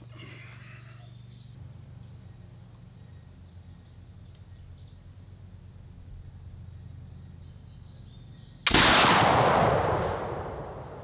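A single black-powder shot from a .62 calibre flintlock smoothbore firing a patched round ball on an 85-grain charge of Goex 2F. It is a sudden loud report about eight and a half seconds in that dies away over about two seconds, with crickets chirring steadily.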